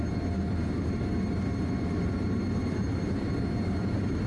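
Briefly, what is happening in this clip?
Boeing 787-8's GEnx-1B jet engines running at high thrust on the takeoff roll, a loud, steady rumble with a faint engine whine, heard from inside the cabin.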